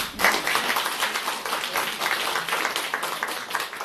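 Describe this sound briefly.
A small audience applauding.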